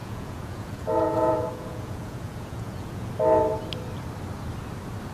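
Air horn of an approaching Amtrak P42DC diesel locomotive sounding a chord of several notes twice: a blast about a second in lasting most of a second, then a shorter one about three and a half seconds in.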